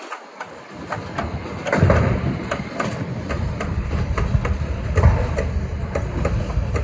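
Machinery running with a regular clicking, about three clicks a second, and a low rumble that starts about two seconds in and holds steady.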